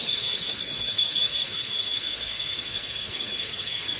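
Insects chirring faintly: a steady high whine with a rapid, even pulsing trill of about eight pulses a second.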